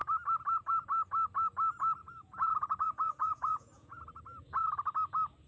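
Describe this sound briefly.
Female zebra dove (perkutut) call used as a lure for wild doves.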